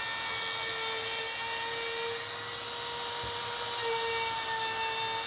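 Milwaukee cordless trim router running at full speed, a steady high whine over a hiss, as its chamfer bit cuts along the edge of a white oak bench rail. The woodworker says this cut tears out the oak's edge.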